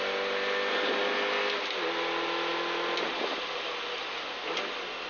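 Mini Cooper rally car's engine heard from inside the cabin, running steadily at speed. Its note drops in pitch about two seconds in and turns uneven in the last couple of seconds.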